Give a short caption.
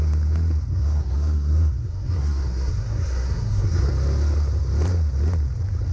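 KXD 200 cc ATV engine running off-road, its revs rising and falling several times over a heavy low rumble. Over it, the tyres clatter and scrape over wet stones and mud.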